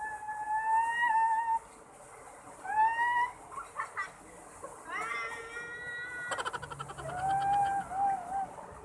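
High-pitched shrieks and yells from people splashing under a small waterfall, several long cries rising and falling, over the steady rush of falling water.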